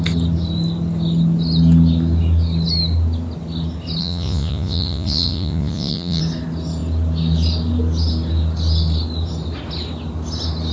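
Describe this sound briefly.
Many small birds chirping and singing continuously, a dense chorus of short, high calls.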